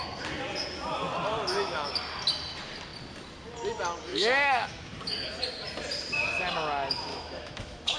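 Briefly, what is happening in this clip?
Basketball game in a large gym: the ball bouncing on the hardwood court again and again, with players' voices calling out over the play.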